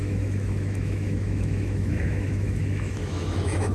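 A steady low hum with faint background noise and no distinct events.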